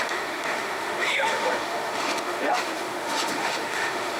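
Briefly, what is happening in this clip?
Distant voices of players calling out across an open field, with scattered light clicks.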